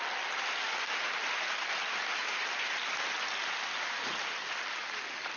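Large audience applauding, the clapping dying away gradually.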